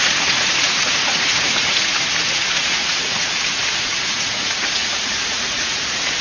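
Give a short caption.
Hail and heavy rain pelting down in a dense, steady patter of many small sharp hits.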